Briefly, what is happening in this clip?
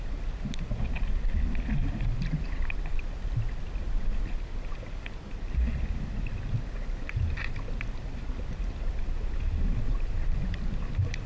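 Water sloshing and rumbling around a GoPro's waterproof housing held just under the surface, a dull, uneven low rumble with a few faint clicks.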